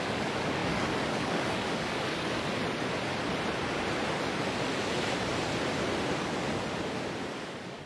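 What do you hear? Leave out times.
Steady, even rushing noise, like surf or falling water, with no tune or beat.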